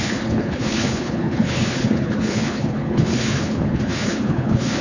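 Fingertips rubbing over an adhesive Chalk Couture silk-screen transfer, pressing it down onto the surface: a regular series of soft swishes, about seven strokes, roughly one every three-quarters of a second.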